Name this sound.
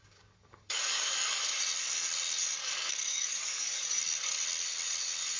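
angle grinder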